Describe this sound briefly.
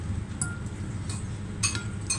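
Spoons and forks clinking and scraping on plates and bowls as several people eat: irregular light clinks throughout, over a steady low hum.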